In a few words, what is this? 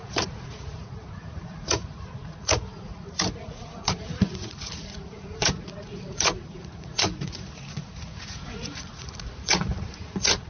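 slime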